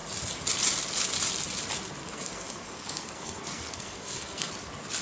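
Plastic snack wrappers crinkling and rustling in irregular bursts as snacks are eaten from them by hand, with chewing.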